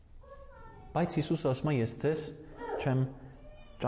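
A man's voice speaking, preceded about half a second in by a faint, short, high call that falls in pitch.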